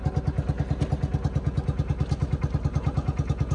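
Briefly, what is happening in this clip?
A small engine running steadily at an even speed, with a fast, regular pulsing beat.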